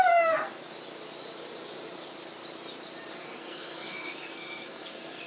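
The tail of a rooster's crow, a loud held call that bends down in pitch and stops under half a second in. After it, a quiet outdoor background with a steady high hiss and a few faint bird chirps.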